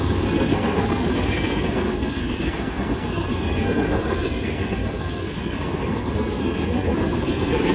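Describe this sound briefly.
Freight train cars rolling past close by: a steady heavy rumble of wheels on rail with a repeating clickety-clack of the wheels over rail joints, and a thin steady high tone running over it.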